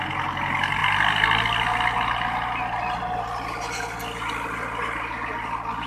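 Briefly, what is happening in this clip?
VST Shakti MT 270 mini tractor's diesel engine running steadily in the background.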